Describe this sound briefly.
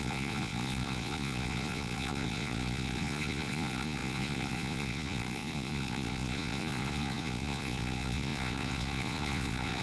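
Water spilling from a narrow stone rill in a short sheet into a shallow pool, a steady trickling splash.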